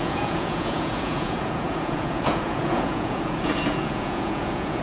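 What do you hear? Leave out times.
Interurban tram standing with a steady hum from its on-board equipment, broken by several sharp knocks.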